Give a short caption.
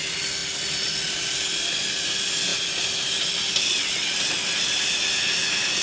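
Battery-powered Tomy Trackmaster toy train locomotives running on plastic track.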